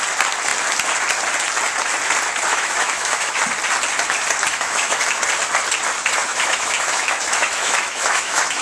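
Audience applauding: many hands clapping together in a dense, steady stream.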